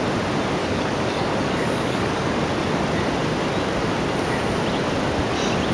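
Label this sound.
ambient noise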